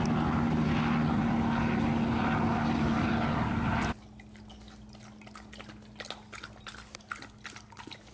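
Steady engine drone with a low hum, typical of a small propeller plane overhead, stops suddenly about four seconds in. After it come faint scattered clicks and licks of a husky eating from a stainless steel bowl.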